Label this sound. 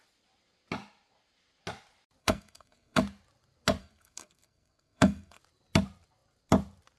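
wood chopping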